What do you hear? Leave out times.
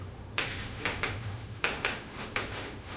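Chalk tapping and scratching on a chalkboard as letters and symbols are written: a string of short, irregular clicks, some coming in quick clusters.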